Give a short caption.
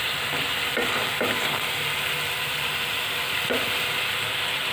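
Potato and buckwheat-flour tikkis sizzling steadily in ghee in a metal kadhai on low heat.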